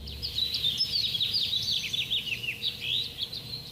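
Birds chirping in a busy chorus of quick, mostly falling calls, thinning out near the end.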